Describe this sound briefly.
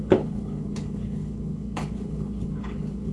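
Small clicks and taps of a plastic spice-bottle cap being worked by hand.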